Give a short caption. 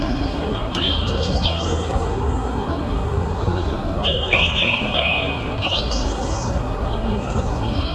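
Wild birds calling over a steady outdoor background noise.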